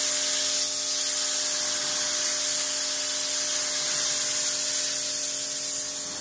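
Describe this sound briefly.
Pressure washer's high-pressure water jet hissing steadily as it blasts grime and algae off a brick wall.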